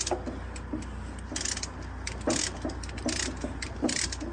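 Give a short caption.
Ratchet chain load binder being worked by hand to tighten a chain.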